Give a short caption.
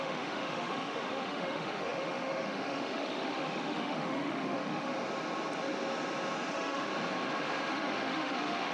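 Jet airliner engines running steadily, a continuous noise with a whine of several steady tones through it.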